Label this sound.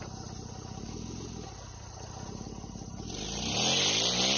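SUV engine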